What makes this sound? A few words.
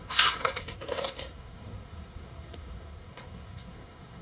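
handling noise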